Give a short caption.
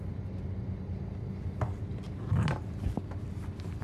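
Steady low hum of the O-Train's diesel railcar engine heard from inside the car.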